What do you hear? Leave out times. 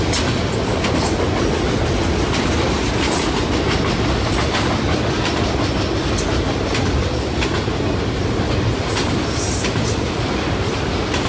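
Freight train of enclosed autorack cars rolling by: a steady rumble of steel wheels on rail with repeated clickety-clack clicks.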